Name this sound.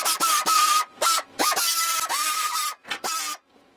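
metal scraping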